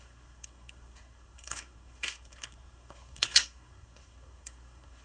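Scattered soft clicks and rustles of hands handling cloth-covered floral wire and small hand tools on a cutting mat, the loudest click coming about three seconds in, over a faint low hum.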